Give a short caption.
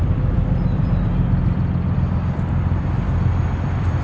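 The diesel engine of a Hino 268 box truck idling steadily, a Hino J08E inline-six.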